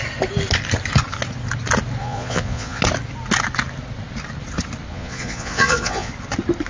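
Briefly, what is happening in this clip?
Small open wood fire crackling.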